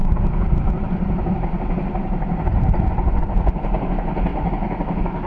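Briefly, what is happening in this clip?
Shay geared steam locomotive slowly climbing a steep grade, its exhaust and running gear going steadily and loud.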